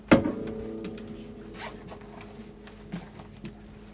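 Acoustic guitar bumped while being set down: a sharp knock, then its open strings ringing and fading over about two seconds. A few small clicks and rustles of handling follow.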